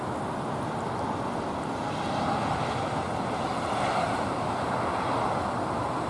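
Jet engines of a Boeing 737-800 at takeoff power on the takeoff roll: a steady rush of jet noise, a little louder from about one and a half seconds in, with a faint whine that dips slightly in pitch in the middle.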